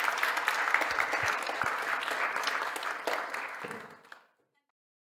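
Audience applauding, a dense patter of many hands clapping, which fades out about four and a half seconds in.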